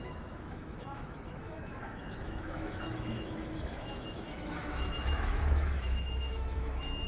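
Street noise with a van's engine running close by, its low rumble growing louder about halfway through. A short high beep repeats about once a second, and people talk nearby.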